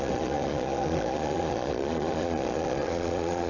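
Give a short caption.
Mini bike's small single-cylinder engine running steadily at speed along a rough dirt trail.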